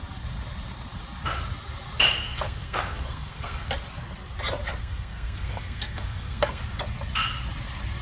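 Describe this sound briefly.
A metal spoon and ladle clink and scrape against a small bowl and an aluminium pot as beef is stirred in the pot, in sharp irregular taps over a steady sizzle of the food frying.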